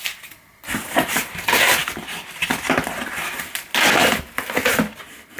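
Cardboard shipping box being opened by hand: its flaps scraping, rubbing and crinkling in irregular bursts. A voice starts near the end.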